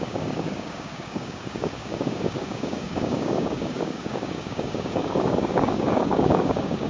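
Pumped water rushing and churning as it gushes out of the lift-irrigation delivery pipe outlets into the channel. It grows louder from about halfway on.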